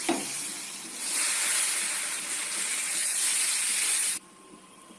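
Ragi dosa batter sizzling on a hot tawa as a steel ladle spreads it in circles: a steady hiss that grows louder about a second in and cuts off suddenly near the end.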